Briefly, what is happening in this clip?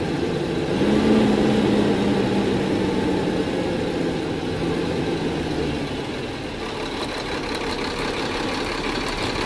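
Cummins ISC 8.3-litre diesel pulling a Nova Bus RTS transit bus, heard on board, with a whine from the rear axle that follows road speed.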